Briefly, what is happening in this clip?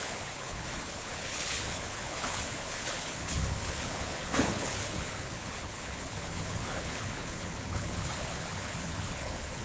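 Steady rain hiss over shallow water pooled on a flat rooftop, with wind rumbling on the microphone. Repeated sharp splashes as a person runs, kicks and belly-flops through the water.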